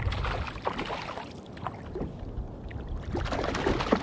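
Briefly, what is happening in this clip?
A hooked fish splashing and thrashing at the water's surface beside a kayak as it is reeled in.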